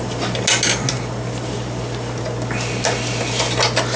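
Sharp little clicks and taps of small RC-car suspension parts being handled and fitted onto a carbon-fibre chassis, a few scattered clicks with the loudest about two-thirds of a second in.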